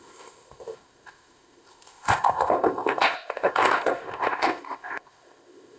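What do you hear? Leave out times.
Rummaging in a clear plastic compartment box of heat-shrink tubing.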